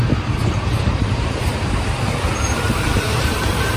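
Engine of a Dublin Bus Volvo B9TL double-decker running with a steady low rumble as the bus rolls slowly past at close range, with a faint high whine in the second half.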